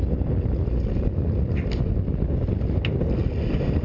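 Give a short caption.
Steady low rumble of wind on the microphone and the sea around a sportfishing boat.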